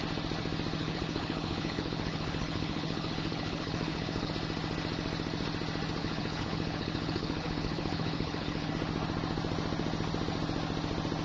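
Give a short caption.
Homemade circular saw bench driven by a single-cylinder stationary diesel engine.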